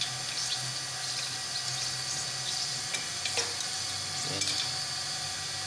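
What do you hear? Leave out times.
Steady hiss of water under pressure in a newly installed water pump's pipework, turned on to check the connections for leaks. A few short metallic clicks come through it as an adjustable wrench works a pipe fitting.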